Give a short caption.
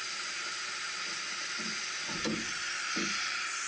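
Brazing torch flame hissing steadily while the copper fittings of a condenser coil are unbrazed.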